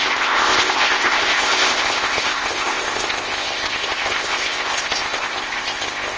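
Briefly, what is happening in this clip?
Dough ball frying in a small pot of hot oil on a camping gas stove.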